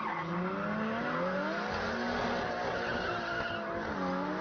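Racing go-kart engines revving up and falling back as they are driven hard. Several engine notes overlap and glide in pitch, over a steady hiss of tyre noise.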